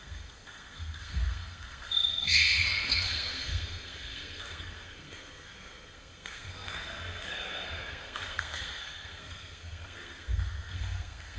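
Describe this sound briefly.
Table tennis rally: the celluloid ball clicks off paddles and the table in quick, uneven strings, echoing in a large wood-floored gym hall. Low thumps and a couple of short high squeaks come from the players' feet on the floor.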